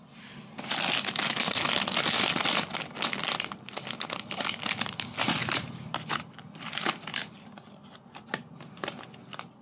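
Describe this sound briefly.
Plastic and foil snack packets crinkling as they are handled, in several bouts.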